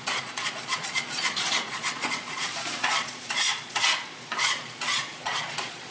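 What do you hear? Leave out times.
Restaurant kitchen sounds.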